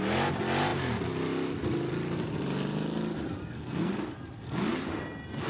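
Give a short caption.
Supercharged, carburettor-fed small-block Chevrolet V8 in an HQ Holden Monaro revving hard through burnouts, its pitch rising and falling repeatedly.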